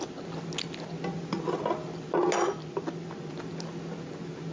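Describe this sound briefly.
A person chewing and eating food at close range.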